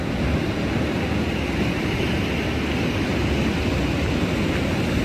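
Gulf surf breaking on the beach, a steady rushing hiss, with wind rumbling on the microphone underneath.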